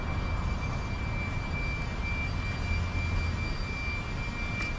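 Steady low mechanical rumble with a constant high-pitched whine over it, and a light click about four and a half seconds in.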